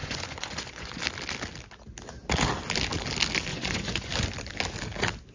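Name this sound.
chewing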